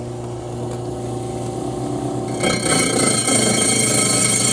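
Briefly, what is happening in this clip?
Hi-Tech Diamond 7-inch lapidary trim saw running at 3,250 RPM with a steady motor hum.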